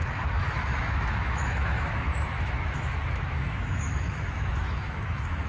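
Woodland ambience: a steady low wind rumble on the microphone, with a few faint, short, high bird chirps.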